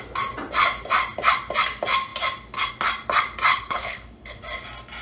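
A utensil scraping around a saucepan as thick brownie batter is stirred, in quick strokes about three a second that grow fainter near the end.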